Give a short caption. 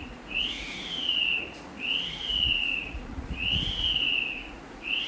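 Light-up string whirligig (button spinner) whistling as its string is pulled and relaxed.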